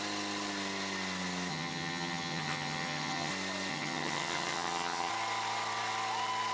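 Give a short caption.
Portable fire pump engine running hard as it feeds water to the hose nozzles.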